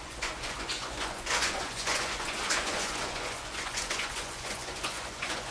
Salina St., Blackland, TX, USA - Rain after Eclipse
Recorded with a pair of DPA4060s and a Marantz PMD661
9 March, 19:30